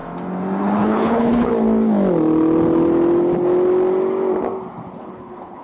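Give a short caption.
BMW X6 M Competition's 4.4-litre twin-turbo S63 V8 through a Supersprint valved exhaust, accelerating hard at full throttle.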